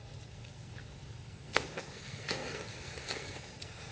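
A monkey splashing in pond water: a sharp smack about halfway through, then about a second of splashing.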